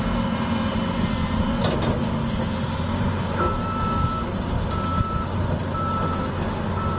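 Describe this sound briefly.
Diesel engine of a Cat 325 excavator on a Wilco amphibious pontoon undercarriage running steadily as it works, with occasional clunks.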